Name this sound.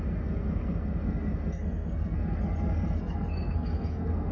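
diesel locomotive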